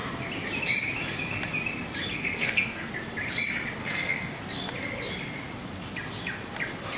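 Birds calling in the trees: two loud calls, about a second and about three seconds in, with many short, softer chirps between them, over a steady low background noise.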